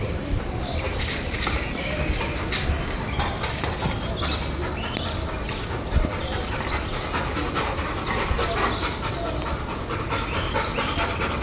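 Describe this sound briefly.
A bullmastiff and another large dog panting faintly.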